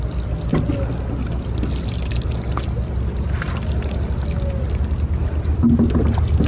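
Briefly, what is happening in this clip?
Water sprinkling from a plastic watering can's rose onto freshly planted basil and pepper plants and the soil of a raised bed, over a low steady hum. A few knocks break in.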